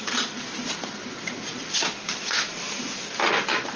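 Tarot cards being handled and laid down on the table: a few crisp card flicks and slaps, the sharpest about two and a half seconds in, with a small cluster of softer ones near the end.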